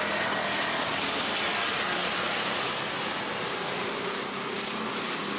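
Road traffic passing: a steady rush of engine and tyre noise that swells about half a second in and eases off toward the middle.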